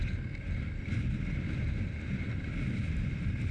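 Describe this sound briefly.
Quad bike (ATV) engine running as it rides over snowy hill ground, with wind buffeting the microphone.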